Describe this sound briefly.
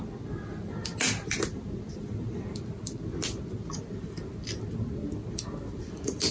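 Irregular sharp plastic clicks and snaps from the cap of an unopened squeeze bottle of acrylic paint being worked open.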